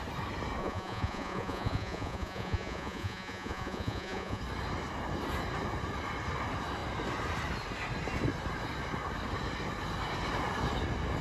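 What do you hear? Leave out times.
Freight train wagons rolling past: a steady rumble of steel wheels on rail.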